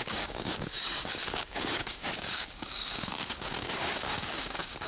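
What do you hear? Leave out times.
Aluminium folding cot being unfolded on snow: a busy run of clicks and clatters from its metal frame and legs, with fabric rustling and snow crunching.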